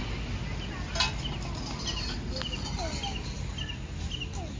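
Birds calling in short repeated chirps over a low steady hum, with a sharp knock near the end.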